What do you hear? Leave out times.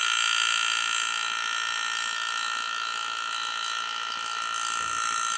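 Pneumatic engraving handpiece driving a graver through a metal plate, a steady high-pitched buzz as it cuts a scroll line on its own with no hand pressure.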